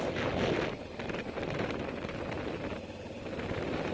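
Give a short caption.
Wind rushing over the microphone of a moving motorcycle, with the motorcycle's engine running underneath.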